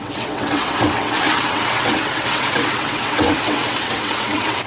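Ginger-garlic paste sizzling as it hits hot oil and onions in a metal kadai, stirred with a slotted ladle that knocks against the pan a couple of times. The sizzle starts a moment in and dies down shortly before the end.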